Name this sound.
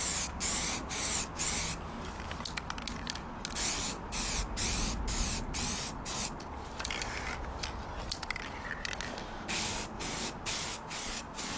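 spray can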